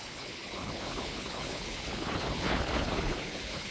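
Gusty storm wind buffeting the microphone, a steady rushing that swells into a louder gust a little past the middle.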